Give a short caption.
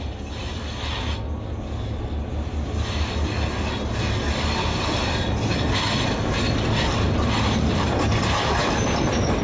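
NSW 42 class diesel-electric locomotive 4204 running past with its passenger train.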